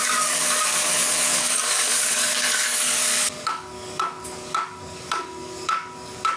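A steady hiss that cuts off abruptly about three seconds in. Then a run of sharp hammer strikes, about two a second and eight in all, from work chipping and cutting leftover investment material and runners away from freshly cast bronze sections.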